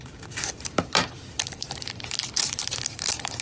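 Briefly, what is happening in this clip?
A foil trading-card booster pack wrapper being torn open and crinkled by hand, in two long bursts of rustling, with a few sharp knocks in between.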